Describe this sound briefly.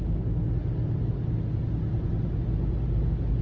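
Steady in-cabin rumble of a car driving on a wet road: engine and tyre noise.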